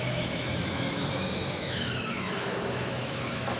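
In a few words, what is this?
paper cutter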